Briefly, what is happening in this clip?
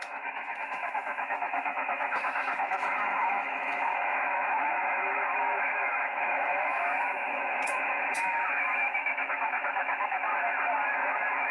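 Yaesu FT-847 transceiver's speaker receiving single-sideband from the LUSEX LO-87 satellite's linear transponder: a steady, narrow-band hiss, which is the noisy transponder, with a weak, distorted SSB voice from the other station coming through it.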